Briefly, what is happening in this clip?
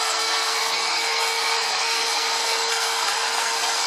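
Handheld wood router with a spiral flush-trim bit starting up and running at full speed as it trims the MDF cabinet's sides flush with the top.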